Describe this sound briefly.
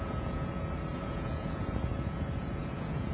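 Steady helicopter engine and rotor noise heard from on board.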